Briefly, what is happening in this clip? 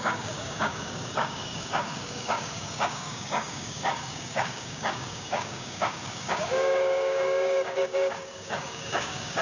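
Walt Disney World Railroad steam locomotive working under way.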